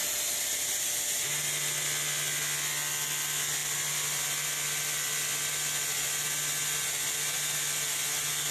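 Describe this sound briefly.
Vacuum cleaner motor running loud and steady, pulling air through a Flowbee haircutting head whose clipper blades are driven by the airflow.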